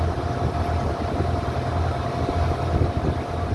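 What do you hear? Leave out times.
Small passenger ferry boat's engine running steadily while underway: a continuous low drone with a constant higher hum riding over it, under a steady rush of noise.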